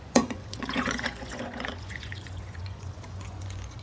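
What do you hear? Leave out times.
Barley tea poured from a stainless steel flask into a glass over ice cubes.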